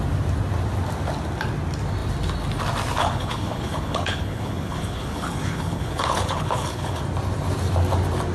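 Potting soil being scooped from a cut plastic bottle into a terracotta pot and worked in around the plant: scattered soft rustles, scrapes and small taps a second or so apart, over a steady low hum.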